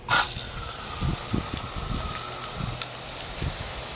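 A garden hose spray nozzle sprays water onto a mulched flower bed with a steady hiss. Wind rumbles on the microphone throughout, and there is a loud, brief burst of noise just after the start.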